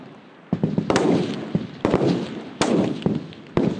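Rifle shots from F-Class target rifles on the firing line: about six reports, irregularly spaced and from several guns, each followed by a rolling echo that dies away over roughly half a second.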